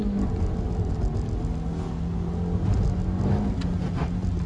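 Sixth-generation Honda Civic's 1.4 iS four-cylinder engine pulling the car along. Its note drops just after the start, holds fairly steady, then briefly rises and falls again late on.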